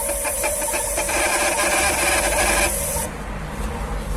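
The built-in thermal receipt printer of a DP-25 MX fiscal cash register prints the receipt after the total key is pressed. It runs as a steady, finely rhythmic whirr and stops about three seconds in.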